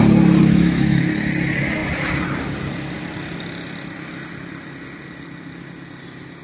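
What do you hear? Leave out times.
A motor vehicle passes by.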